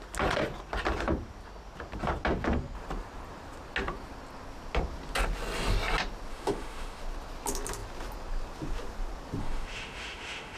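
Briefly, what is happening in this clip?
Irregular knocks and clacks of hard plastic parts being handled and set down.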